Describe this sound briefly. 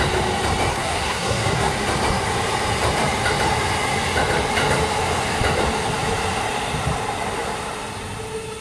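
Electric commuter train passing close by, its wheels clattering over the rail joints.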